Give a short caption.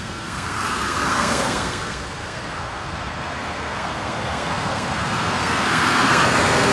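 Scania truck on the road.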